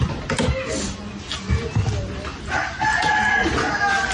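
A rooster crowing, one long held call starting a little past the middle and falling slightly in pitch. Before it, metal spoons click and scrape against young coconut shells.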